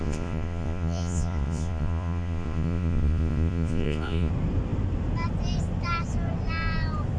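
Steady road and engine rumble inside a moving car's cabin, with a few short high-pitched voice sounds in the second half.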